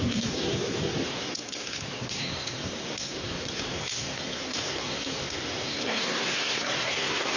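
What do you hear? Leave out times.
Sharp clicks and clacks of tent pole sections being pulled apart and folded.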